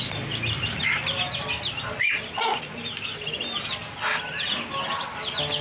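A brood of Muscovy ducklings peeping, a steady stream of many short, high chirps. A few louder calls come a little after two seconds in and again past four seconds.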